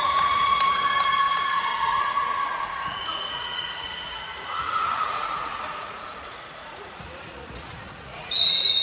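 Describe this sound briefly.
Volleyball game sounds echoing in a large sports hall: rubber-soled sneakers squeaking on the hardwood court in short high squeals, the ball being hit and bouncing, and players' voices calling out.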